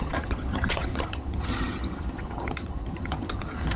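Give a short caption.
Candy bar wrapper crinkling and rustling as it is pulled open and peeled off the bar, a run of small irregular crackles and clicks.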